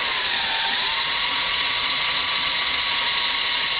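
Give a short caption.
Power drill boring into the corroded steel pivot pins of a 1968 VW Beetle pedal cluster: a short burst.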